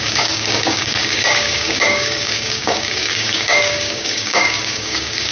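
Chopped ginger, garlic and green chillies sizzling in hot oil in a metal kadai, while a metal spoon stirs them, scraping and knocking against the pan with several short ringing clinks.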